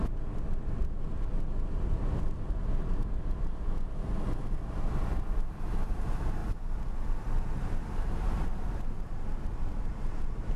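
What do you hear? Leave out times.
Steady road and engine rumble heard inside a car's cabin while it cruises at highway speed.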